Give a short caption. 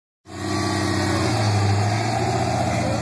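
Lifted Chevy Blazer's engine running steadily at low revs, a deep even hum with no revving.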